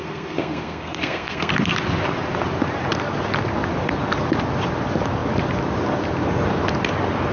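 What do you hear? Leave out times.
Scattered sharp pops of baseballs smacking into leather gloves, about a dozen, irregularly spaced. They sit over a steady open-air ballpark background with faint distant voices.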